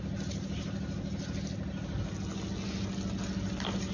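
A steady low machine hum, like a fan or motor running, with one sharp clink near the end.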